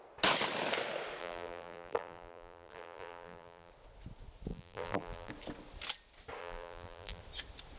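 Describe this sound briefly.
Gunshots on a 3-gun match stage.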